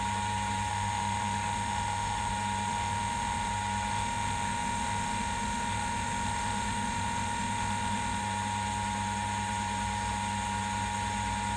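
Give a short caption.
An old belt-driven metal lathe switched on.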